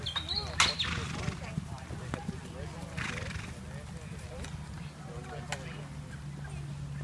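A pony cantering on grass: faint hoofbeats, with voices murmuring in the background and a sharp knock about half a second in.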